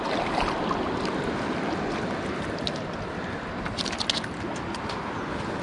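Steady rush of moving river water and wind, with a short cluster of sharp clicks about four seconds in.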